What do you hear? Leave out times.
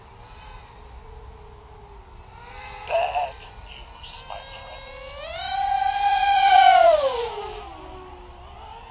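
The whine of a 6-inch FPV racing quadcopter's brushless motors and propellers on a 4S battery, rising and falling in pitch with the throttle.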